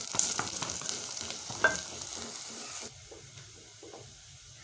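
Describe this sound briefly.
Sliced red onions sizzling in hot oil in an aluminium pot while a wooden spoon stirs them, with a few sharp knocks of the spoon against the pot.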